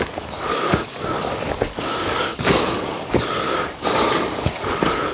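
A hiker breathing hard and rhythmically from the exertion of a steep uphill climb, with footsteps on rocky ground between the breaths.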